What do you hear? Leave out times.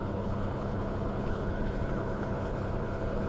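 Mercedes-Benz Citaro Facelift city bus idling at a standstill: a steady engine hum with even, unchanging low tones.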